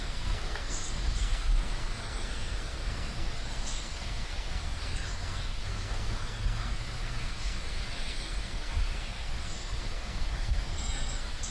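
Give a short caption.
Woodland ambience.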